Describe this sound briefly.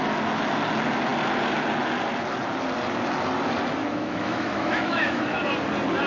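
Several dirt-track modified race cars' engines running together as the field circles the track, loud and continuous. The engine pitch rises and falls as cars pass.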